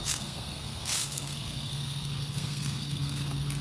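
Outdoor background of insects trilling in a steady high drone over a steady low hum, with two brief rustles, the louder about a second in.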